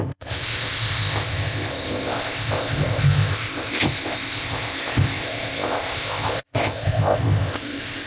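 Small electric motors and plastic gearing of a LEGO Technic walking vehicle running, a steady whirring hum that swells and fades about once a second as the mechanism cycles, with occasional sharp plastic clicks.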